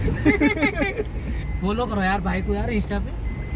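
Men's voices talking and laughing inside a moving car's cabin, over the steady low rumble of the engine and road.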